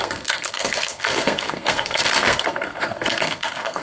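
Clear plastic packaging crinkling and crackling as it is handled by hand, a dense, uneven run of small clicks and rustles.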